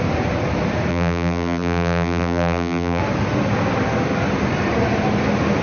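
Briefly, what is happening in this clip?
Steady, loud engine and machinery rumble on the enclosed vehicle deck of a car ferry.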